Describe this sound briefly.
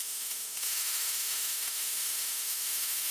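Pieces of beef sizzling in hot oil in a frying pan.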